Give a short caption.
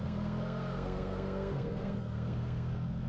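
Stock Ducati sport bike's engine heard onboard at track speed under a heavy rush of wind. The engine note climbs and drops back several times as the bike accelerates, shifts and slows through the corners.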